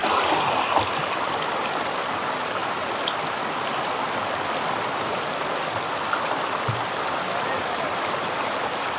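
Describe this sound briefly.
Shallow stream rushing over rock slabs right by the microphone, a steady watery rush.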